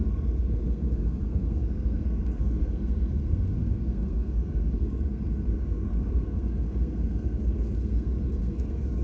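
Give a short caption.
Steady low rumble inside the cabin of a Boeing 737-700 taxiing, with its engines running at idle.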